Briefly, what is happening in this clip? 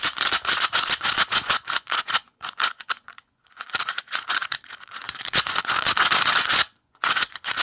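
Plastic Rubik's cube being turned fast.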